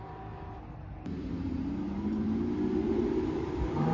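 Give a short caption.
Supercar engine at full throttle, its note climbing steadily as it accelerates, heard in two separate runs.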